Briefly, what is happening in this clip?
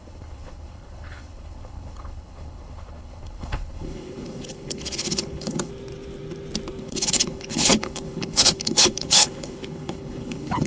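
Handling noises of a leather high-heeled shoe and a cordless drill on a wooden workbench: soft rustling and scraping.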